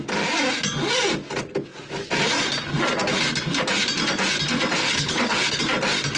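Loud rattling and scraping full of quick clicks from work on the grease-clogged drain line, easing off briefly about one and a half seconds in.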